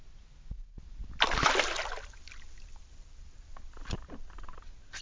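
Released redfish splashing as it kicks free of the hand and bolts off through the shallow water: one short splash about a second in, followed by a few light knocks.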